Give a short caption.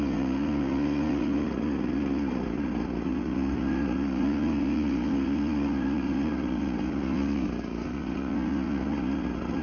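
Dirt bike engine running as the bike is ridden off-road.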